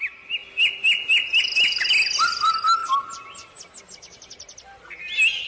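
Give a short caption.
A bird chirping in quick runs of high, gliding notes.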